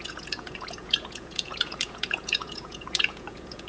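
Olive oil drizzled from a spouted bottle into a nonstick frying pan: irregular small ticks and drips, with sharper clicks about two and about three seconds in.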